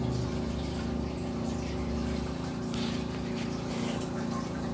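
A steady low hum with a watery, trickling quality, like a small water pump running. Over it, faint soft rubbing and patting as gloved hands smooth a paper towel onto wet acrylic paint, a little stronger about three seconds in.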